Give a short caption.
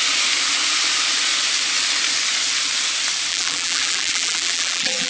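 Sliced onions frying in hot ghee, a steady sizzling hiss.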